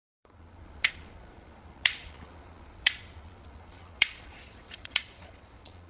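Five sharp snaps about a second apart over a low steady hum.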